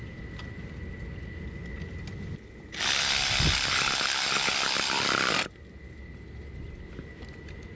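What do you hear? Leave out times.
Metal parts of a trailer jack clink and a plastic hardware bag crinkles as the jack is put together by hand, in scattered clicks.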